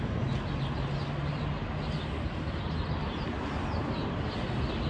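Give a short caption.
Road traffic on a wet street: a steady mix of engine hum and tyre noise from a plow-equipped pickup and other vehicles driving through the intersection.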